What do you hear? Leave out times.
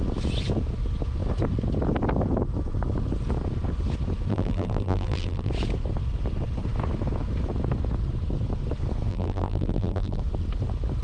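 Wind buffeting the microphone in a heavy low rumble, with scattered light knocks and clicks.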